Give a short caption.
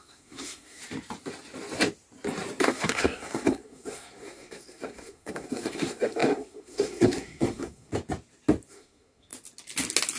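Cardboard cake box being handled and its flaps folded shut, with soft rustles, scrapes and taps.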